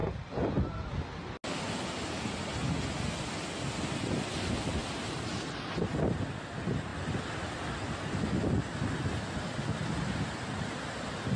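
Hurricane winds blowing hard, gusts buffeting the microphone. After an abrupt cut about one and a half seconds in, a steady rush of storm wind.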